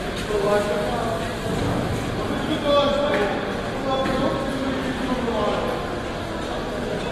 Funchal, Mercado dos Lavradores - Mercado dos Lavradores
(binaural) walking around worker's market in Funchal. it wasn't very busy at that time. vendors setting up their stands, laying out goods for sale. the fish are being clean out and cut in the other room.
Funchal, Portugal, 9 May 2015